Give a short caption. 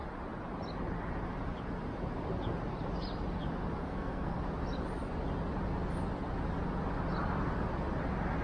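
Car driving through city traffic: a steady engine and road rumble with scattered faint high chirps.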